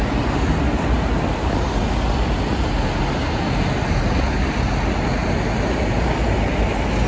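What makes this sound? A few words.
street noise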